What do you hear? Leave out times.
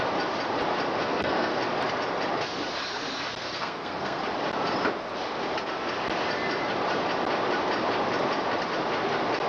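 Steady, loud mechanical din of forge-shop machinery in a shovel plant, including flywheel-driven presses working hot steel.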